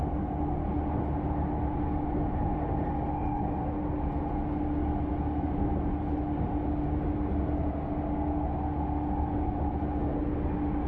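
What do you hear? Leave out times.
Steady running noise heard from inside a commuter train car riding at even speed, with a constant low hum.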